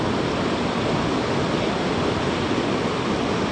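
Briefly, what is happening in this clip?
Steady rush of a mountain river running high and swollen.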